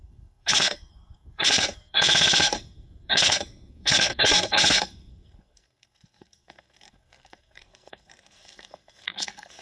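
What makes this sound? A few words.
airsoft gun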